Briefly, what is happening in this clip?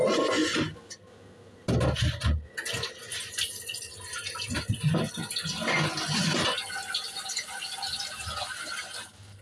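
Steel kitchen pots and containers knocking and clinking as they are moved and handled on a counter.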